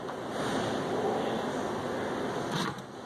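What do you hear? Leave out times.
A steel ball rolls across the board of a PLC-controlled tilting maze, making a rumble that swells and fades. Several sharp knocks break the rumble.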